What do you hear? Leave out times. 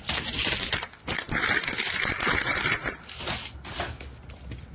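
Thin plastic shrink-wrap being peeled and torn off a plastic toy capsule ball, crinkling and crackling in many small bursts.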